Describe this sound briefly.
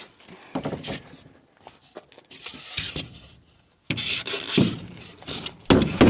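Rigid foam ICF panels rubbing and scraping in irregular strokes as they are handled and pressed into place on the wall, with a couple of louder knocks late on.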